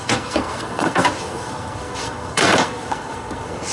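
Stacked Ridgid plastic tool boxes on a plywood slide-out tray being pushed back into a pickup bed, knocking and clunking: two light knocks at first, a double knock about a second in, and the loudest clatter about two and a half seconds in.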